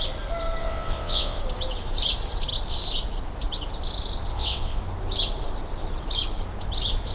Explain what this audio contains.
Soundscapes > Urban
AMBRurl Idle countryside road with chirping birds and a rooster, Makarewa, New Zealand
Recorded 09:56 25/12/25 A road near a tree plantation in the countryside. Only one car passes on the road, though a highway is a bit further away. Insects flying past occasionally. There's plenty of birds chirping throughout such as chaffinches, sparrows, and a goldfinch in the beginning, also a rooster calling. Zoom H5 recorder, track length cut otherwise unedited.